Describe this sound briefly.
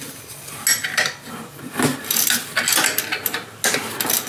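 Scattered metallic clicks and clinks of a wrench and loosened nuts and bolts being worked by hand on the mounting of a golf cart's starter generator, a few sharper knocks among them.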